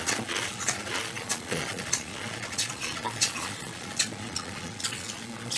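Ridged Ruffles potato chips being chewed with the mouth closed: quiet, irregular crisp crackles, several a second.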